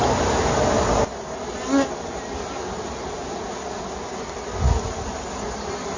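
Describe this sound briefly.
Honeybees buzzing as they fly in and out of a hive entrance, a steady hum.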